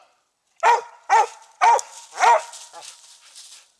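Treeing Mountain View Cur barking up a tree: four loud barks about half a second apart, starting about a second in. This is a dog baying treed at a squirrel.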